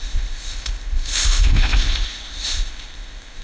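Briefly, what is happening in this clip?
Footsteps crunching through dry fallen leaves and twigs, with wind buffeting the microphone as a low rumble.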